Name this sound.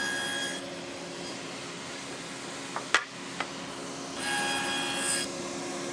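board sliding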